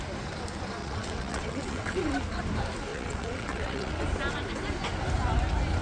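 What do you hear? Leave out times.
Busy city street ambience.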